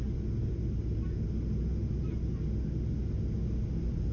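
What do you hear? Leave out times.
Steady low rumble inside the cabin of a Boeing 737-800 on the ground, its CFM56 engines running at low power along with the cabin air system.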